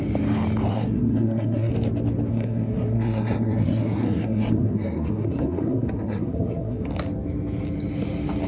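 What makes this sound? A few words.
spoon in cornstarch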